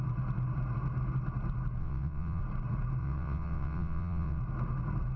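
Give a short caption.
Steady wind rush and road rumble on a camera mounted on a road bike's handlebars, riding at about 24 mph.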